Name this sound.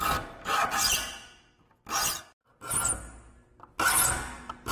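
file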